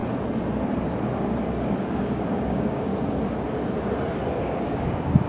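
Wind rumbling on the microphone over the low, steady noise of an Airbus A340's four jet engines on final approach, with one sharp low thump near the end.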